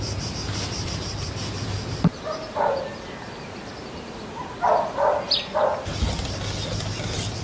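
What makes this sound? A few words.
whisk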